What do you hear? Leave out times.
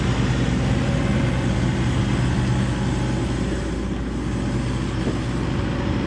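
John Deere 135D excavator's Tier 3 Isuzu diesel engine running steadily under hydraulic load as the machine tracks and swings its upper structure.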